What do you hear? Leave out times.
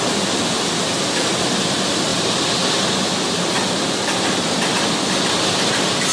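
Steady rushing noise of factory machinery in a granite works, even and without a clear rhythm or tone.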